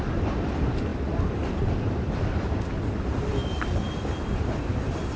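Steady low rumble of a large vehicle passing close by, with a short high-pitched tone about three and a half seconds in.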